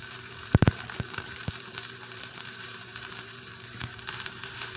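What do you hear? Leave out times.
Stick-welding arc from a 6013 electrode on steel square tube.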